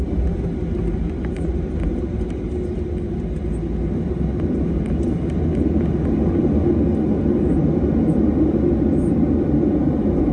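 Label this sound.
jet airliner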